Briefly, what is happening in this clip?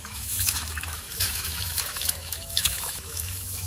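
Hands splashing and scooping through shallow muddy water in rice stubble while groping for fish, a string of small splats and trickles, over a steady low rumble.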